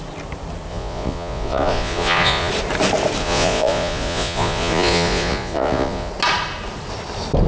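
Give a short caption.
Metal parts of a Creality CR-6 SE 3D printer handled during assembly: scattered clinks and knocks.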